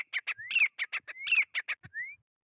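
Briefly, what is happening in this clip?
Grey francolin (teetar) giving its loud territorial call.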